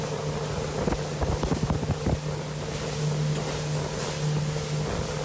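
Mercury Pro XS outboard motor running steadily under way, its drone under a rush of wind and water, with wind buffeting the microphone. A short run of thumps comes in about one to two seconds in.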